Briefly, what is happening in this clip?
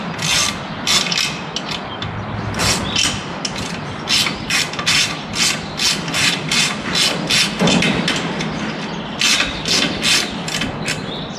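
Ratchet wrench clicking in runs of quick clicks with short pauses as the 13 mm hub bolts of a Warp Drive propeller are taken up to snug, not fully tight, so the blades can still be turned for setting the pitch.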